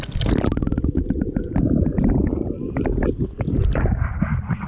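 Water sloshing and gurgling against a camera dipped at the waterline, with fast runs of clicks and splashes from about half a second in.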